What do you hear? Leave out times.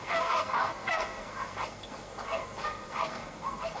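Many short, overlapping bird calls, as from a flock.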